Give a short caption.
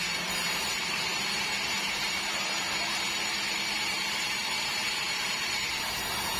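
Sawmill band saw running steadily and cutting a long meranti plank as it is fed through.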